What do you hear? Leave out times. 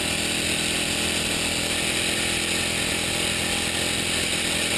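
Ducati L-twin superbike engine pulling at speed, its note stepping up, climbing under throttle and dropping back as the revs change. Steady wind and road noise run underneath.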